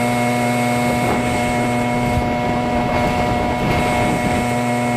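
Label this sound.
crane engine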